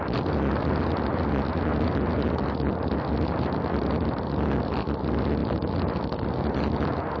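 Loud, steady rush of wind buffeting the microphone of a bike-mounted action camera on a road-bike descent at about 38 mph, fluttering rapidly throughout.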